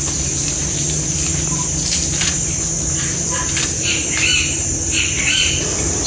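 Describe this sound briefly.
Tropical forest ambience.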